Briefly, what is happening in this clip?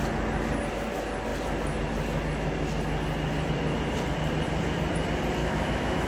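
Steady low hum and rumble of a train, holding an even level with no sudden events.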